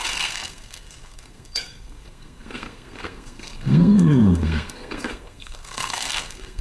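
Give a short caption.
Crunchy bites into a toasted grilled cheese sandwich, with chewing.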